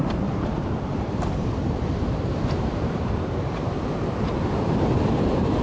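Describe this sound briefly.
Sea surf washing over shore rocks, with wind buffeting the microphone.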